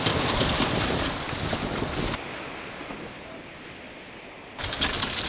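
Wind buffeting the microphone over rushing, splashing water as an open canoe is paddled through breaking waves. About two and a half seconds in, the sound drops to a quieter, steady wash of surf breaking on the beach, and near the end the loud wind and splashing return.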